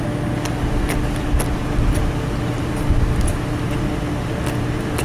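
Chow chow eating kibble mixed with egg and deli meat from a plastic bowl: irregular crunching clicks and a few soft chewing thumps, over a steady mechanical hum.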